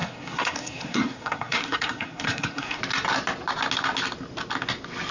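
Irregular light clicks and taps of small hard plastic parts being handled: the hollow plastic body shell of a toy R/C car knocked and fingered, with small metal screws among it.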